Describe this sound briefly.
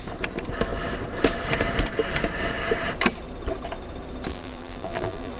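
Light clicks and knocks of kitchen items being handled.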